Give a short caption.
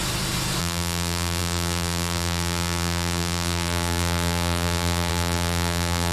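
Wood-Mizer LT15 Wide portable band sawmill cutting a white pine log. The engine runs steadily while the band blade saws through the wood with a dense, hissing rasp.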